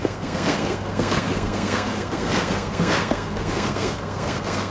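Hands rolling bread dough back and forth on a floured wooden tabletop: a run of swishing rubbing strokes, about two to three a second.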